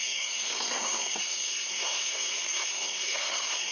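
A steady, high-pitched chorus of night insects, with a faint murmur of voices under it and a few soft clicks about a second in.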